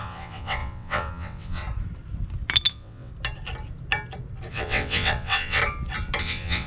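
Old rear brake pads being pried out of a 2016 Mazda 6's caliper bracket with a flat-tip screwdriver: a quick, uneven run of metal clicks, clinks and scrapes.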